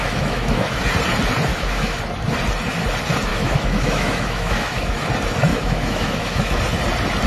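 Mud volcano erupting: a loud, steady rushing and churning noise with constant low rumbling buffets, mixed with wind on the microphone.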